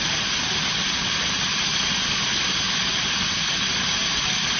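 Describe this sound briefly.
Electric grinder running steadily at full speed, milling dried chickpeas, mung beans, red lentils and corn into fine powder.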